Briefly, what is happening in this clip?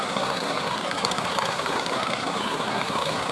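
Fishing boat engine running steadily at an even pace, a constant drone with a steady low hum.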